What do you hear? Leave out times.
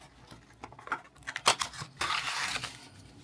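A small cardboard box being opened and an anti-static bag handled.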